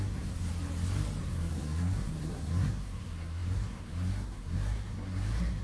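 Long-tail boat's engine running loud under way, its speed rising and falling in steps as the boatman works the throttle.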